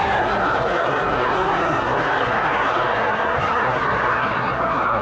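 Model jet turbine of a large-scale RC Aermacchi MB-339, a Behotec 190 Gold, running with a steady rushing whine as the jet climbs away. A sweeping, phasing sound slides down in pitch as it recedes.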